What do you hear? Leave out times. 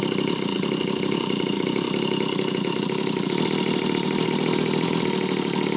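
Evolution 15cc single-cylinder two-stroke gasoline engine on a radio-control model plane, running steadily without a break on its first-ever run.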